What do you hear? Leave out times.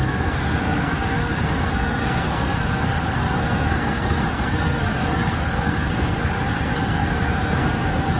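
Steady jet-airliner cabin noise inside a Boeing 757-200: a constant engine and airflow drone with a few faint steady tones, holding the same level throughout.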